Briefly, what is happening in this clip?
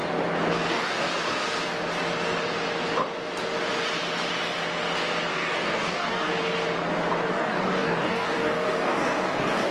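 Kobelco 350 excavator's Hino J08 six-cylinder diesel running as the machine works its boom and bucket.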